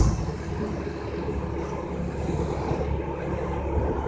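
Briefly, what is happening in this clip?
Road noise of a ride along a town street: a steady low rumble of wind and engine on the rider's microphone.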